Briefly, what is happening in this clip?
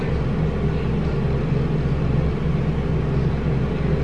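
A steady low hum.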